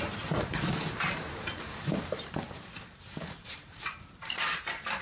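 Bubble wrap and cardboard rustling and crinkling as a steel weight-bench frame is lifted out of its box, with irregular knocks and clatter from the metal frame; the loudest clatter comes near the end.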